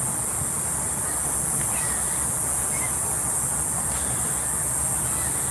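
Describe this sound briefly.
Evening ambience: a steady high insect drone over a low steady rumble, with short bird calls scattered throughout.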